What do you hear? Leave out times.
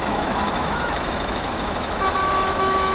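Heavy lorry diesel engines running as trucks move off in a line.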